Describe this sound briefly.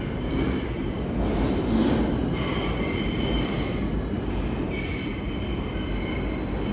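Kawasaki R160B subway train pulling out of the station into the tunnel: a steady rumble of wheels on rail, with high-pitched wheel squeal that breaks off and returns several times.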